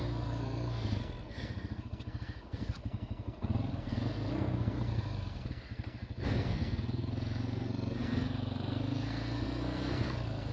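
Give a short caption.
Suzuki sport ATV engine running as the quad is ridden slowly, its revs rising and falling with the throttle.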